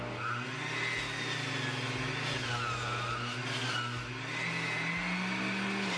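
Electric centrifugal juicer switched on and running while pineapple chunks are pressed down its feed chute. The motor starts suddenly, then runs with a steady hum whose pitch sags and recovers as the fruit loads the spinning cutter.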